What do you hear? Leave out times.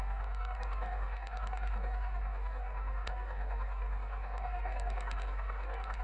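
Small outrigger fishing boat's engine running steadily, with an even, pulsing beat.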